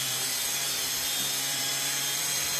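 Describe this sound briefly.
Bosch angle grinder with a cut-off wheel cutting through 5/8-inch threaded steel rod: a steady motor whine under a loud grinding hiss.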